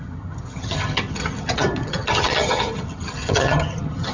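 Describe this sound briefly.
Old gear-shift cables of a Porsche Boxster 986 being pulled out from under the car: irregular scraping and rustling with sharp knocks and clicks as the cables drag and bump through.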